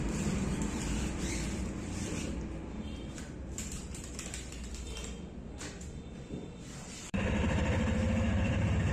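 Decal backing paper rustling and crinkling under hands as a sticker is pressed onto a motorcycle fuel tank and peeled, with a few light clicks. About three-quarters of the way through it gives way suddenly to a Bajaj Pulsar 150's single-cylinder engine running steadily, much louder.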